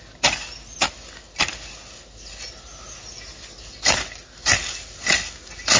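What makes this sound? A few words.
hoe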